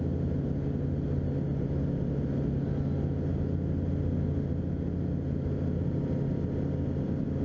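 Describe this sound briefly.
Skyranger Classic microlight's engine and propeller droning steadily in flight, heard from inside the cockpit.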